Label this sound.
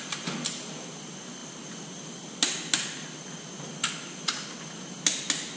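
ratchet wrench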